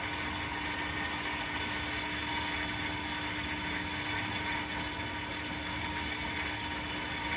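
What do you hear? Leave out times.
Band saw running steadily, its blade cutting a small square notch into a wooden block.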